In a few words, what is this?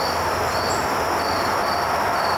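insects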